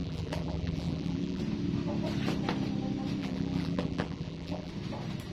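Knife working a vegetable by hand: scattered small sharp clicks and scrapes as it is peeled and cut, over a steady low background rumble.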